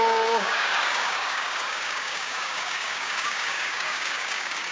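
Theatre audience applauding, fading away gradually.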